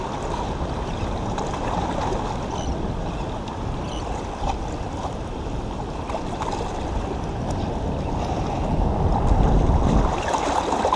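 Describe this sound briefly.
Waves washing against the rocks of a jetty.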